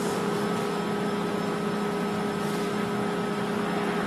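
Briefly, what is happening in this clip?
Steady electrical hum: a few constant tones held over a faint hiss, with no change in level.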